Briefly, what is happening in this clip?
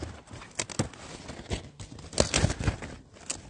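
Leaves and stems crackling and tearing, like leafy vegetables being picked and handled by hand.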